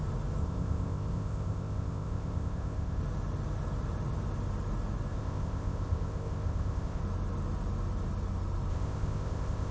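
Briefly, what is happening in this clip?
The Grob G109B's four-cylinder Rotax 912 engine and MT constant-speed propeller running steadily on final approach, a loud, even drone heard inside the cockpit.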